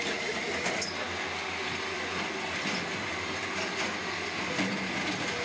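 Diesel engines of two skid-steer loaders, a TCM and a Caterpillar, running hard under load as the machines push against each other. A steady high whine runs through it, and a few sharp knocks come at intervals.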